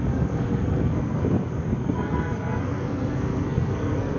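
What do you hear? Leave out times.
Street traffic: a steady rumble of engines and road noise.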